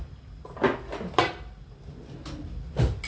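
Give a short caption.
A stainless steel skimmer clinking and knocking against a glass bowl as raw chicken bones are scooped out. There are a handful of sharp knocks.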